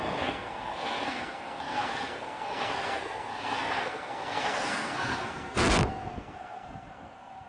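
An InterCity train of double-deck coaches passing through the station at speed without stopping: a loud rushing rail noise that swells in a surge roughly every second as each coach goes by. A short, very loud blast comes about five and a half seconds in, then the noise fades away.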